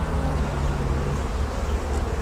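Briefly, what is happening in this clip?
Honeybees buzzing around an open hive: a steady low hum.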